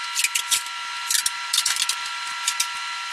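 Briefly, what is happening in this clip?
Duct tape being pulled off the roll and wrapped around a fridge handle.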